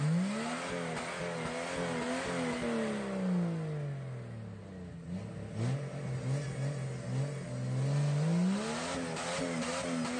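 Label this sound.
car engine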